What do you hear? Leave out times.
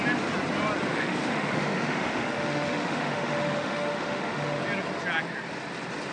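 Large diesel tractor engine idling steadily.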